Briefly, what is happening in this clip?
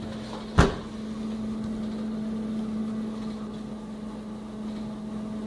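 Metal tongs clicking and scraping on a foil-lined baking sheet as chicken breasts are turned.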